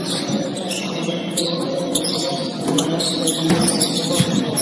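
Basketball shoes squeaking on a gym floor in many short, high squeals during play, with a few sharp thuds and a steady murmur of voices in the hall.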